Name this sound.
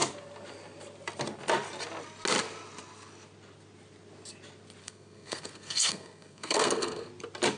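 CD player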